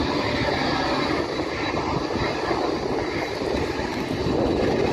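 Jet engines of a twin-engine airliner running as it rolls along the runway, a steady rushing noise that grows louder near the end.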